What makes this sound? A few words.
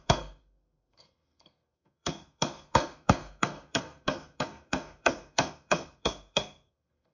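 hammer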